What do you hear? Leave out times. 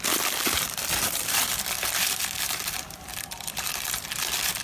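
Thin clear plastic wrapper crinkling on and off as a small printed towel is slid back into it and handled.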